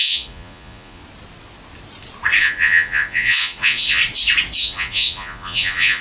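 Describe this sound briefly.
A pet budgerigar calling.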